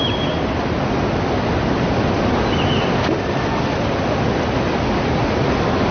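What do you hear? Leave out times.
Fast river current rushing over rocks in a steady, loud wash of water noise. Four short high whistles come through it, and there is one sharp click.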